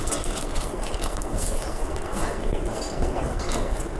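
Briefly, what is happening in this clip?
Close-up eating sounds: crunchy bites and chewing of crisp snacks and flaky pastry, many sharp crackles, with a few bursts of crinkling.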